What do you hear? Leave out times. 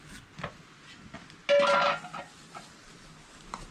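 A metal pan with grain in it being handled.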